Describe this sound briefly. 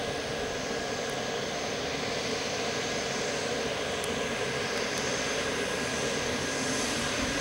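The twin Pratt & Whitney PT6A-42 turboprop engines of a Beechcraft B200T Super King Air running as it taxis: a steady propeller hum under a high turbine whine.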